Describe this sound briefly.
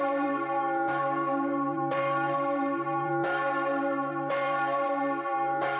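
The large church bell of St. Michael's, the Michael bell cast in 1950 by Georg Hofweber of Regensburg, swinging and struck by its clapper, heard close up in the belfry.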